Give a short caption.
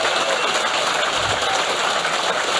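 Large audience applauding steadily: a dense, even clatter of many hands clapping.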